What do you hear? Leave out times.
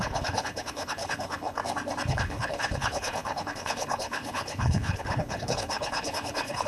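A £2 coin scratching the silver latex off a scratchcard: rapid rasping strokes with brief pauses and a few soft low thumps.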